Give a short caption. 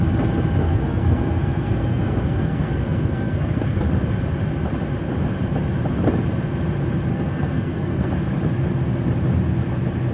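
Cabin sound of a NABI 40-foot transit bus underway.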